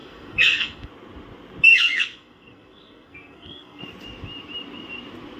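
Alexandrine parakeets calling: two loud, harsh squawks, one just under half a second in and the next about one and a half seconds in, followed by softer high chirps.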